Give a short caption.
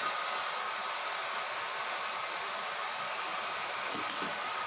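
Philips hair dryer running steadily: a continuous rush of air with a thin, steady whine above it.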